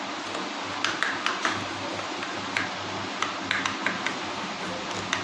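Light clicks and taps as the metal parts of a dismantled wall-fan motor are handled and its shaft is worked, over a steady low hum. The shaft wobbles badly in its bearings, which the repairer takes as a sign that something is wrong.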